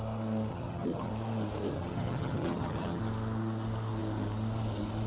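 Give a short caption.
Cordless electric lawn mower's motor and blade, running on a 42-volt Xiaomi M365 scooter battery, with a steady hum.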